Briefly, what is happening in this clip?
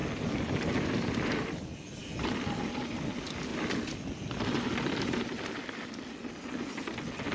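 Mountain bike riding down a dirt and rock trail: tyres rolling and crunching over the ground, with the bike rattling and clicking over bumps. The steady rush breaks off in a few brief lulls.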